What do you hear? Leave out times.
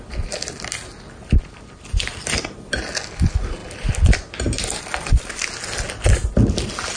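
Hands squeezing and folding glossy slime mixed with beads, floam and glitter in a glass bowl: wet squishing with crackling clicks and pops.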